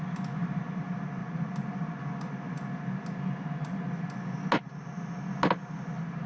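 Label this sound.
computer mouse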